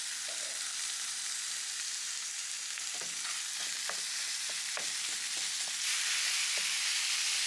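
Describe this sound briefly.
Food frying in a hot pan.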